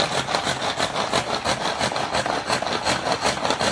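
Hand-pulled string food chopper being pulled over and over, its blades spinning and rattling garlic cloves inside the plastic bowl in a rapid, even rhythm as the garlic is minced fine.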